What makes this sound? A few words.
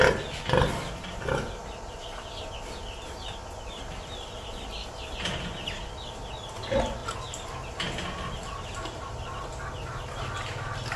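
pig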